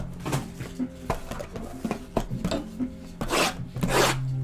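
Cardboard trading-card boxes being handled on a tabletop: scattered taps, knocks and slides, with two short rasping rubs or tears of cardboard about three and a half seconds in.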